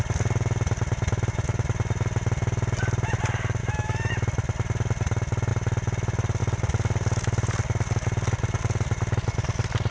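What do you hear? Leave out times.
Motorcycle engine running steadily with the rear wheel spinning on its stand, used as a corn sheller: cobs pressed against the tyre, kernels knocked off with a dense, fast clicking over the engine.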